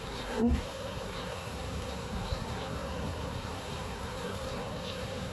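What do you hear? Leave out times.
A colony of honey bees buzzing over an open hive, a steady hum.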